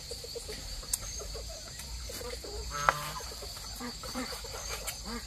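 A chorus of many short, repeated animal calls over a steady high insect drone, with one louder call about three seconds in.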